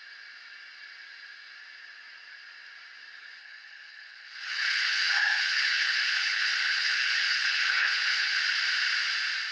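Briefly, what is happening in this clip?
Steam-locomotive hiss from the onboard DCC sound decoder of a Graham Farish N gauge Castle class model, played through its small speaker with no bass.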